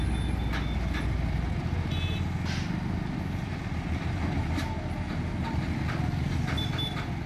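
Vehicle engines running: a steady low diesel drone from the heavy vehicles with motorcycles passing close by, with a few scattered clicks and a couple of short high beeps.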